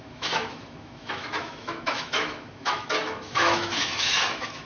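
Steel sheet-metal panel being bent by hand over a pipe anvil: a run of irregular metallic scrapes and clanks as the panel is worked, loudest about three and a half to four and a half seconds in.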